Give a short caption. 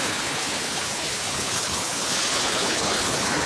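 Ocean surf breaking on a beach.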